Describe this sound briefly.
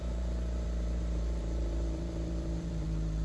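A 2003 Toyota Matrix XRS's 2ZZ-GE 1.8-litre four-cylinder cold-starting through a DC Sport 4-2-1 ceramic header.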